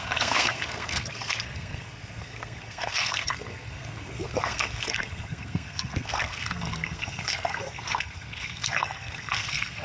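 Shallow muddy water sloshing and splashing in small, irregular bursts as hands and bare feet move through it, over a low steady rumble.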